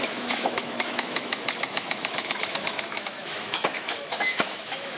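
Paper-tube rolling machine running as it winds kraft paper round a steel mandrel, with a fast, even clicking of about six clicks a second. About three seconds in, the clicking gives way to a few irregular, louder knocks.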